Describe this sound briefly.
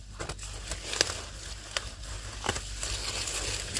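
Leafy green vegetables being picked by hand: the leaves rustle and crackle, and the stalks give sharp snaps as they are broken off.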